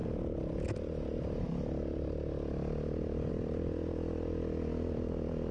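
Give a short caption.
Yamaha WR250F dirt bike's single-cylinder four-stroke engine running under way on a trail.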